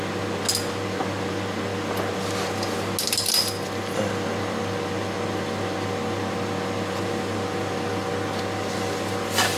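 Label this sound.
hand tools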